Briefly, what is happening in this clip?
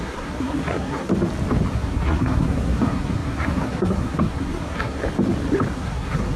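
A small river boat (perahu ketek) crossing a river. There is a low, even wash of water and wind, with scattered light knocks and splashes.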